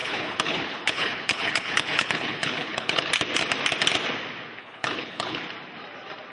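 Gunfire from rifles: rapid, irregular shots, several a second for about four seconds. After a short pause come single shots and a last quick cluster near the end, over steady background noise.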